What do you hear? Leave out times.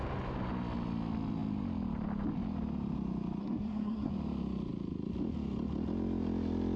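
Motorcycle engine running under way, its pitch rising and falling several times as the throttle is opened and eased off.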